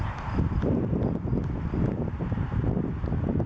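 Wind buffeting the microphone in an irregular low rumble, with faint indistinct voices.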